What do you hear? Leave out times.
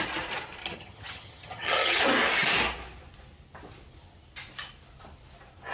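Wooden fold-out wings and supports of a miter saw station being slid and set into place.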